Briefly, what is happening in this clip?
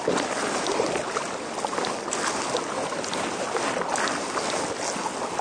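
Water splashing and lapping against a kayak's hull as it is paddled, with irregular small splashes from the paddle strokes and wind buffeting the microphone.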